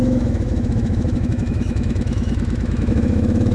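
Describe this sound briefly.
Kawasaki KFX 700 V-Force quad's V-twin engine running at low speed, its pitch rising and falling as the throttle is worked.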